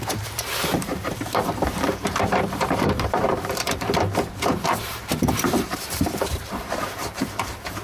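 Hands handling a car trunk's carpet liner and the plastic parts behind it: irregular rustling, scraping and sharp clicks, over a faint steady low hum.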